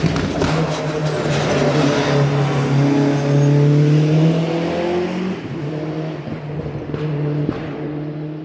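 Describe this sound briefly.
Porsche 911 RSR race car's air-cooled flat-six held at raised revs, the pitch stepping up and down between steady engine speeds.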